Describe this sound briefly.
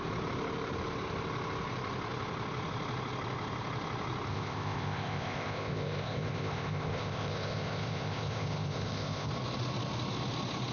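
Scania R450 truck's 13-litre inline six-cylinder diesel idling steadily.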